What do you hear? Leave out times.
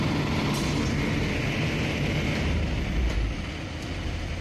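Kobelco SK210 hydraulic excavator's diesel engine running under load as it digs and swings, with hydraulic whine and a few sharp knocks.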